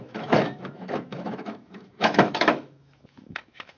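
Knocks, clunks and rattles of tools being handled while an impact driver is fetched, the loudest clatter a little after two seconds in, with a few light clicks near the end.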